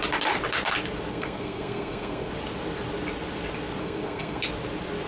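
Someone handling and starting to eat gummy fruit snacks: a quick run of sharp clicks and crinkles in the first second, then only a few faint ticks over quiet room tone.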